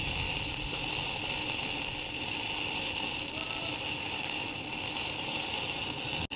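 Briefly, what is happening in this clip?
Gasless flux-cored MIG welding arc from an NBC 288 welder set to 175 amps, running steadily as a bead is laid on 10–12 mm steel plate.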